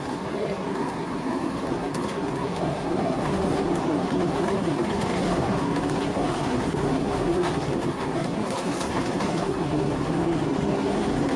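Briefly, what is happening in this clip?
Cabin noise inside a 2004 MCI D4500CL coach under way.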